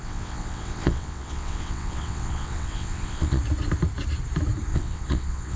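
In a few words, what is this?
insects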